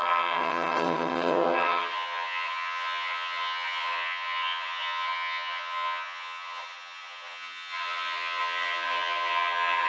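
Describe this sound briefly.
Locomotive air horn on the lead unit, BNSF 1691, an EMD SD40-2, sounding a series of long blasts with shorter ones between: the warning sequence for a grade crossing as the train approaches.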